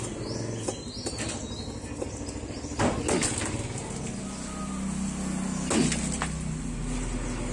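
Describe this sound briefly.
Cut halves of a raw jackfruit being handled on a plastic sheet: rustling.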